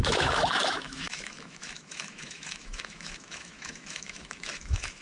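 A small bass being tossed back into the lake lands with a short splash right at the start, followed by faint trickling and dripping water.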